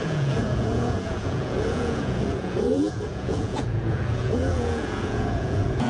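A motor vehicle's engine running under a heavy low rumble, its pitch rising and falling in short swings as the revs change.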